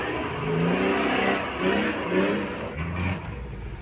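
Off-road 4x4's engine revving in repeated surges that rise and fall in pitch. Near the end it settles to a lower, steadier rumble.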